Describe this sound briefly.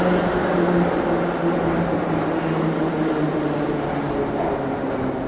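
Metro train pulling into an underground station, its whine falling slowly in pitch as it slows, over the rumble of the wheels, echoing in the vaulted platform hall.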